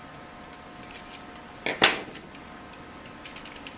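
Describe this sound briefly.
Hard plastic and metal handling noises from a DVR's case and hard-drive bracket being moved by hand.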